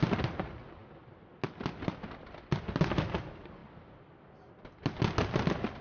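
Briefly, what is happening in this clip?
Aerial firework shells bursting in a fireworks display.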